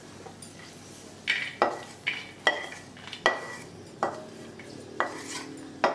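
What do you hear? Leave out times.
A spatula scraping and knocking against a metal kadai as ghee-fried cashews, almonds and raisins are tipped out into a clay dish: a string of short scrapes and clinks, several ringing briefly.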